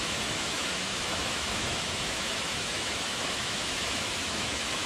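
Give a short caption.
Tall waterfall plunging into a rock pool: a steady, unbroken rush of falling water.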